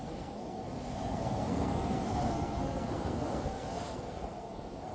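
Sea surf breaking and washing over a rocky shore, with wind on the microphone; the wash swells a little about two seconds in.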